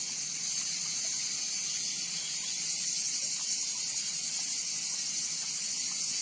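Steady high-pitched hiss of outdoor background noise with a faint low hum beneath, unchanging throughout.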